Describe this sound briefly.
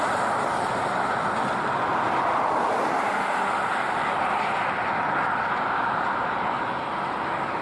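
Jet engines of a British Airways Airbus A380 (four Rolls-Royce Trent 900s) at takeoff thrust as it climbs out, loud and steady.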